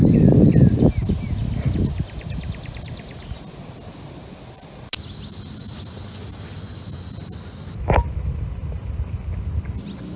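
Dogs scuffling and running through grass, with rustling over a steady high drone of crickets and other insects. About halfway a sharp click breaks in. After it the insects carry on more quietly, with one short thump near the end.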